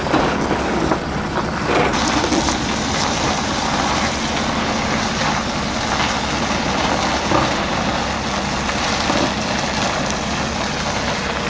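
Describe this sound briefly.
Steady vehicle noise: a constant low rumble under an even hiss, with a few faint knocks.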